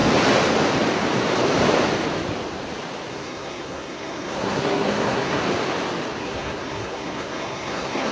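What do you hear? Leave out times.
Sea water rushing and splashing in a steady hiss that swells and fades.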